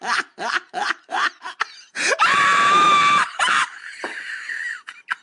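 A man laughing hysterically in quick bursts, about three a second. About two seconds in the laughter breaks into a loud, steady, high-pitched shriek lasting about a second, followed by a breathy, hissing wheeze.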